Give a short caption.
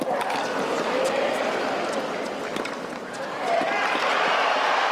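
Tennis ball bouncing and being struck by rackets in a rally.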